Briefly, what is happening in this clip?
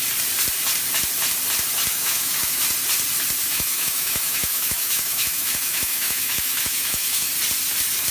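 Fiber laser cutting machine cutting sheet metal: a steady, loud hiss of assist gas from the cutting head.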